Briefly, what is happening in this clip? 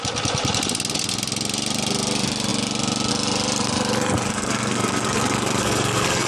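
Briggs & Stratton 208 cc single-cylinder engine on a Craftsman tiller running just after a cold start.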